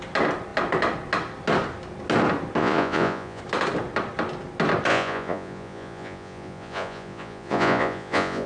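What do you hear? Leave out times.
Irregular clicks, taps and light knocks in clusters: screws, washers and a carbon fiber diffuser fin being handled and fitted by hand against a car's rear bumper. Under them runs a faint steady hum.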